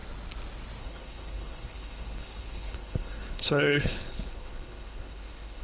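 A few faint, separate computer mouse clicks over quiet room tone with a low steady hum.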